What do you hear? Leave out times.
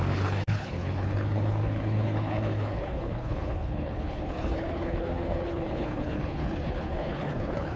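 Italika D125 mini scooter's 125cc single-cylinder four-stroke engine running while riding. Its pitch rises and falls several times as the throttle is opened and eased off. A dense low rumbling noise runs underneath.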